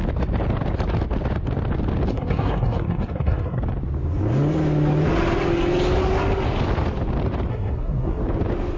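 Chevrolet Camaro engine cruising with steady road and wind noise. About halfway through, it opens up and accelerates hard, its exhaust note climbing and then holding high for a couple of seconds before easing off.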